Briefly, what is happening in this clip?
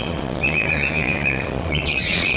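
Small songbirds singing and chirping, short phrases of rapidly repeated high notes overlapping one another throughout, over a faint steady outdoor background noise.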